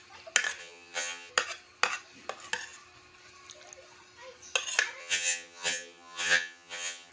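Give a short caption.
Metal spoon clinking and scraping against a ceramic plate while scooping rice.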